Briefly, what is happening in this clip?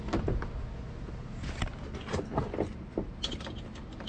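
Clicks and knocks of handling.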